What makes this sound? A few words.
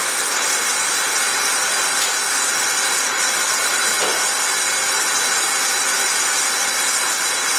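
metal lathe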